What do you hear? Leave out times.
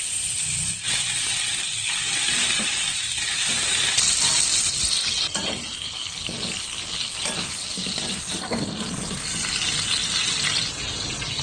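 Pork belly sizzling as it fries in its own rendered fat in a wok, with a spatula stirring and scraping. The sizzle comes in several stretches that step louder and softer.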